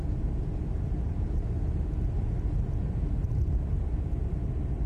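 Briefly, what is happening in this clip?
Steady low rumble of road traffic heard from a vehicle driving along a busy road, with engine and road noise and no distinct single event.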